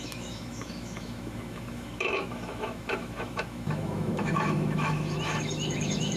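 Scattered small metal clicks of hand tools and parts being handled on a riding-mower deck, with one sharp clack about two seconds in. Birds begin chirping and a steady low hum comes in during the second half.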